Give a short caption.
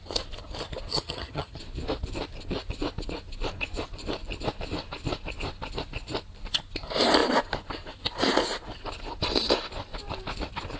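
Close-miked crunchy chewing of lotus root slices, with a dense run of fine crackles and a few louder bites scattered through.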